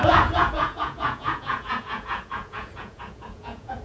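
A person's laugh: a run of short, breathy chuckles, about six a second, that starts fairly loud and fades away.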